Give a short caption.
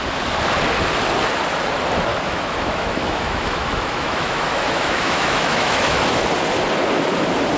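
River rapids rushing and splashing around an inflatable pontoon boat, with wind buffeting the microphone.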